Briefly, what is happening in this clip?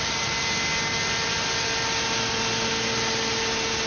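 Steady hiss with the faint, thin whine of a model helicopter's glow engine and rotor running in flight above it.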